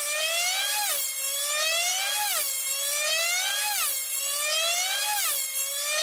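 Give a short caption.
F2A control-line speed model aircraft's 2.5 cc two-stroke engine running flat out at a very high pitch.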